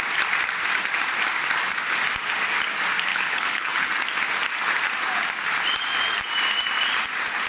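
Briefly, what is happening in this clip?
Audience applauding steadily, a dense even clapping.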